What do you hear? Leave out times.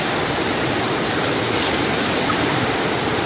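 A river in flood, running bank to bank: a steady rushing of muddy floodwater churning through rough standing waves.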